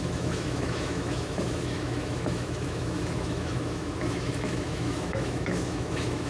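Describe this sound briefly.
Chicken strips, onion, garlic and ginger sizzling in oil in a wok while a wooden spatula stirs them, scraping and knocking against the pan now and then.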